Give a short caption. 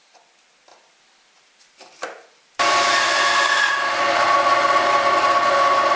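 A few soft handling clicks and a brief rustle.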